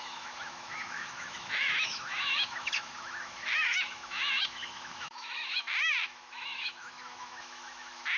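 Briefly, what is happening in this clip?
White-fronted bee-eater calling: short, quavering notes repeated in runs.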